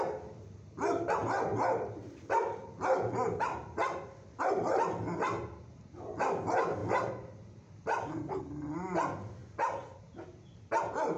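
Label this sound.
dog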